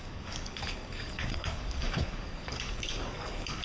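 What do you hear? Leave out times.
A cat's claws and paws scrabbling, tapping and skidding on a wooden parquet floor as it pounces and runs.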